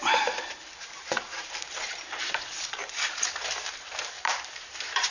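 Gloved hands working a rubber air-intake hose onto a mower engine's air cleaner: rubbing and rustling of rubber and nitrile gloves with scattered small clicks and knocks, and one sharp click about four seconds in.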